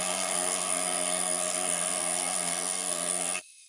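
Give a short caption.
Pulsed MIG/MAG welding arc from an EWM Picomig 225, 1 mm steel wire under 82/18 argon-CO2 gas, buzzing steadily as it lays a weld on 2 mm steel sheet.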